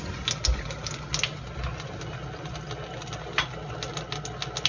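Under-counter water ionizer running with water flowing through it: a steady low hum under the rush of the water, with a few light clicks.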